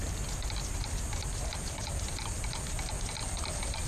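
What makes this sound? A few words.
fishing reel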